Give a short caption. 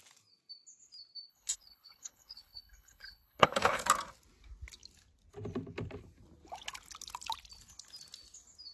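Water sloshing and splashing in a plastic tub as a hand rummages in it, in irregular bursts.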